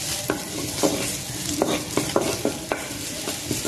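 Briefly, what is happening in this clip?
Chopped garlic sizzling as it is sautéed in a nonstick wok, with a wooden spatula scraping and knocking against the pan in short, irregular strokes as it stirs.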